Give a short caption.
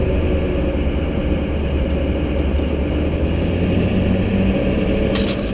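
Full-size 3/4-ton pickup truck driving up a steep mountain road, heard from inside the cab: a steady low engine hum and road rumble.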